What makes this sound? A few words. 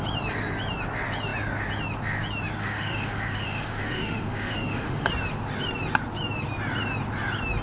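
hawk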